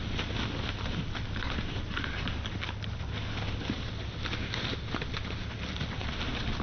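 Two whitetail deer sparring: irregular clicks and scuffs of antlers knocking and hooves shuffling in dry leaves, over a steady low hum.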